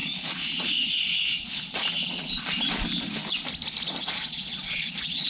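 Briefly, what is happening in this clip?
Songbirds chirping and singing in a continuous chorus, dense and overlapping, with scattered short clicks.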